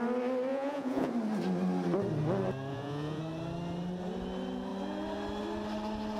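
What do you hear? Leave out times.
Kawasaki ZX-12R inline-four motorcycle engine in a Fiat 500 race car, its revs rising and falling again and again as it accelerates and slows between slalom cones. Heard first from the roadside.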